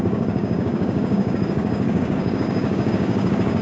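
Helicopter running overhead: a steady low rotor flutter with fast, even pulses.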